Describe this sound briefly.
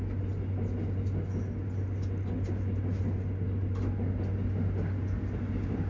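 Inside a Toei 5500 series train car standing at a station: a steady low hum from the car, with heavy rain crackling and ticking on the car's body and windows.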